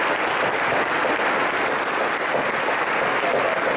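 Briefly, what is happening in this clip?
A large audience applauding, steady and unbroken throughout: a long ovation.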